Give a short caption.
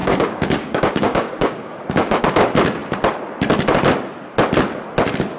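Fireworks barrage fired at close range: a few separate bangs.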